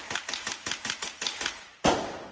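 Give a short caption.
AR-15 rifle converted to .22 calibre firing: two single shots.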